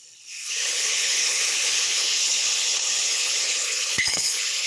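Liquid poured into a hot pressure cooker of fried onion-and-spice masala, setting off a sudden loud sizzle about half a second in that carries on steadily. A single metal clink about four seconds in.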